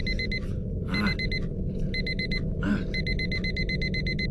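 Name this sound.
alarm clock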